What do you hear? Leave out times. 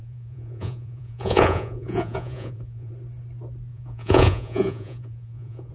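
Large kitchen knife chopping through a bundle of long beans onto a cutting board.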